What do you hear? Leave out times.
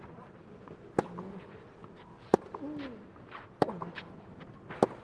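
Tennis ball struck back and forth in a baseline rally on clay.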